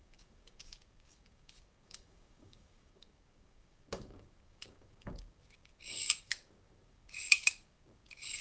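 A precision screwdriver turning a small screw into a metal knife handle with faint ticks and a couple of soft knocks, followed by four short, sharp metal-on-metal clicks about a second apart as the reassembled gravity knife is handled.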